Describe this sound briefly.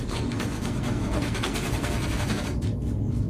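Shaving brush full of shave soap lather being swirled and rubbed over the face and neck to build the lather: a faint, steady bristly rubbing.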